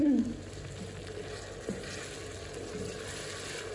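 Chopped tomatoes, green chillies and golden-fried onions sizzling in hot oil in a steel pot, stirred with a wooden spoon. The hiss grows stronger over the last two seconds, with one light knock about two seconds in.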